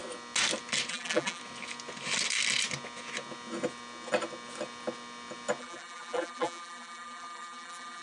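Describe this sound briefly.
Scattered sharp clicks and short rattles of small metal screws, nuts and a metal heat-sink plate being handled while transistors are fitted to the heat sink, over a steady electrical hum.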